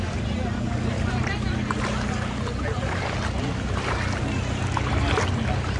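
A boat engine running steadily with a low hum, fading out near the end, under the chatter of people wading around it.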